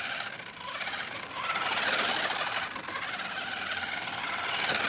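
A 1/10-scale RC car being thrown into drifts: its ordinary tyres scrub and skid on rough tarmac along with the drivetrain's whine, a noisy hiss that swells and fades a few times as the car slides and grips.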